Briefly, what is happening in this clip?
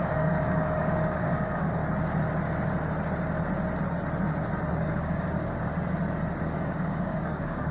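John Deere utility tractor's diesel engine running under load as it pulls a rear box blade.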